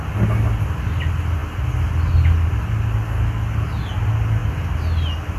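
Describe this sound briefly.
Birds chirping.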